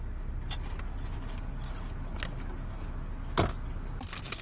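Plastic snack bag crinkling and chips crunching as a child eats: a few scattered crackles, a sharper crack about three and a half seconds in, then a quick flurry of crinkling near the end, over a steady low hum inside the car.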